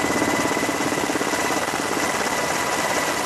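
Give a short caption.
Steady helicopter noise heard from aboard: a constant rush of engine and rotor noise with a steady high whine from the turbine and gearbox.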